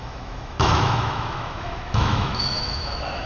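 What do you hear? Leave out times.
Volleyball being struck during a rally: three sharp smacks with echoing tails.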